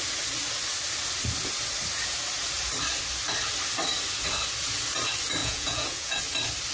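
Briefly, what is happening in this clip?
Mushrooms sizzling in a frying pan, a steady hiss.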